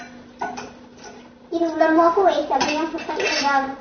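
Spoons and forks clinking a few times against ceramic dinner plates as people eat. From a little under halfway in, a woman's voice talking is louder than the clinks.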